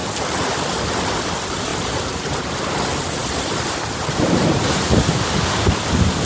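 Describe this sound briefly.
Steady rain during a thunderstorm.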